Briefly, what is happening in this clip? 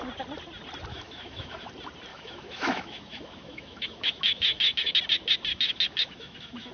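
Water splashing as a person wades in a shallow muddy pond and works a woven bamboo fish trap by hand, with a few louder splashes. Behind it, a rapid pulsing animal call comes in long trains.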